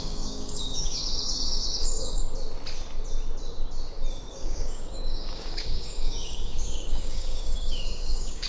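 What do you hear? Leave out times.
Several songbirds singing at once, a busy overlapping mix of short chirps and whistles.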